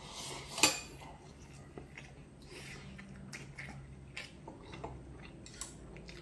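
A slurp from a spoon, then a sharp clink of a metal spoon against a ceramic bowl just under a second in, the loudest sound. Lighter clinks and scrapes of the spoon and chopsticks in the bowl follow while eating ramyun.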